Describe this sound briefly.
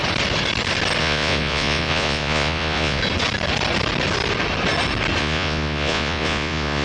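Freight train of covered hopper cars rolling past close by: a steady rumble of steel wheels on rail, with scattered light clicks as the wheels cross rail joints.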